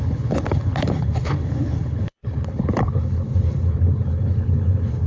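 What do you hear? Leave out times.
Steady low rumble of street background noise on a moving phone microphone, with faint voices in the distance.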